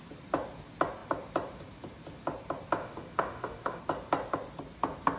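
Wooden spatula knocking against the side of a stainless steel pot while stirring fried cauliflower rice: a series of sharp knocks, about three a second, starting about half a second in, with a short pause near the middle.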